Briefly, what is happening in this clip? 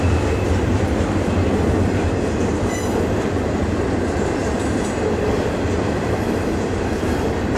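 Loaded double-stack container well cars of a CSX intermodal freight train rolling past, a steady rumble of steel wheels on rail with a few brief high wheel squeals.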